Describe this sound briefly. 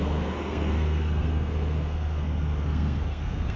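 City road traffic heard from a moving bicycle.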